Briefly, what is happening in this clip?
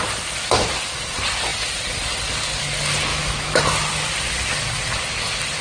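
Potatoes and minced meat (aloo keema) sizzling steadily in a pan while being stirred with a wooden spatula. Three sharp knocks of the spatula against the pan.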